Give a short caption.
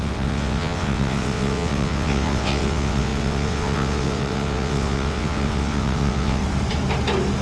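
Diesel engine of a Shantui SD16L crawler bulldozer running steadily under load, with a few sharp metallic clanks and a faint whine that comes and goes.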